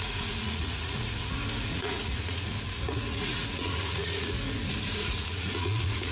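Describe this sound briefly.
Blended ginger, shallot and garlic paste sizzling in hot oil in a stainless steel pot, stirred with a metal ladle that scrapes and clinks against the pot now and then.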